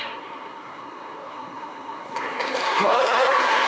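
A snooker arena crowd in a quiet hush, breaking into applause a little over two seconds in.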